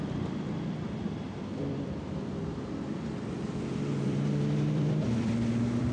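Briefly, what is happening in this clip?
Sports car engine heard from inside the cabin, its pitch climbing slowly as it accelerates and stepping down at gear changes.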